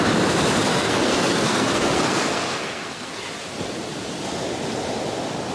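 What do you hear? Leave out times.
Beach surf washing up the sand in the shallows.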